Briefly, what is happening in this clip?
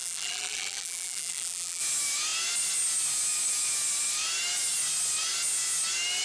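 Hand file scraping in quick back-and-forth strokes over a groove cutter's cast metal housing.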